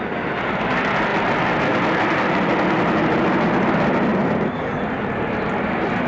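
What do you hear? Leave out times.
Jet engine noise from a formation of military jets flying over, loud and steady.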